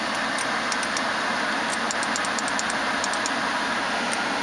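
Climate-control blower of a 2004 Mercedes-Benz S430 running at maximum, a steady rush of air from the vents, with light clicks of the panel's buttons being pressed several times in the middle and near the end.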